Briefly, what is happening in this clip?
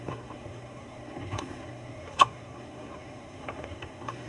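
Small, sharp plastic clicks and ticks, a dozen or so at irregular intervals, from flat ribbon cables being pushed into a circuit board's flat-flex connectors and the connectors' locking clips being pressed shut.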